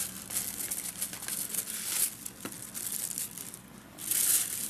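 Clear plastic wrapping and tissue paper crinkling and rustling as they are handled, in uneven bursts, loudest about four seconds in.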